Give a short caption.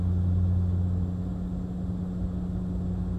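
Airliner cabin noise in flight.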